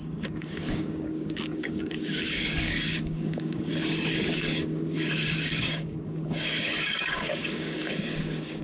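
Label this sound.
fishing reel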